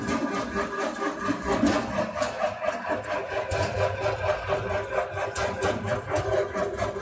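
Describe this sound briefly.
Electrically driven maize dehusking and shelling machine running steadily: a constant motor hum with a fast, even rattle from its rotating drums.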